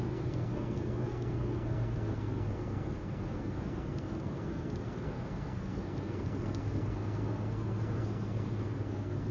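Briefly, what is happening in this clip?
Car driving at freeway speed: steady tyre and road noise with a low drone that comes and goes.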